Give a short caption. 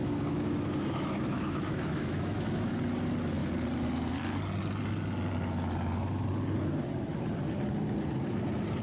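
The engines of a pack of Ultra4 off-road race buggies running together at race pace, a loud overlapping drone whose pitches rise and fall as the cars accelerate and back off.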